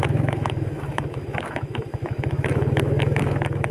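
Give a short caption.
Yamaha Vega underbone motorcycle's single-cylinder four-stroke engine running steadily while carrying a load along a rough dirt track, with many small knocks and rattles from the bumps.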